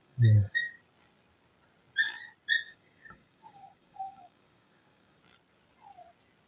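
A few short, high-pitched whistled chirps, the loudest two close together about two to two and a half seconds in, with fainter, lower falling chirps later. A brief low voice sound about half a second in.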